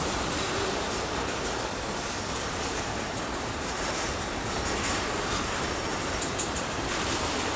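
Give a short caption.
Freight train tank cars rolling past on steel wheels: a steady rumble of wheels on rail with clacking over the rail joints, and a faint high wheel squeal now and then on the curve.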